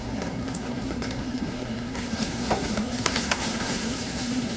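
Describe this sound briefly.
Steady low hum and hiss from a pot of mashed potatoes cooking on a stovetop, broken by a few light clinks of a metal spoon against the pot.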